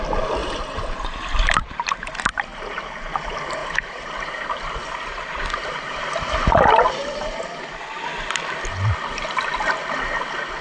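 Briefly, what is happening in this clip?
Swimming-pool water heard by a camera at and below the surface: gurgling and sloshing with scattered sharp clicks and splashes.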